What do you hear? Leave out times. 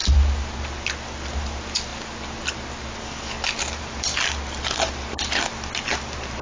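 A person chewing fried food close to a microphone: faint, irregular crisp crunches and mouth clicks over a low steady hum.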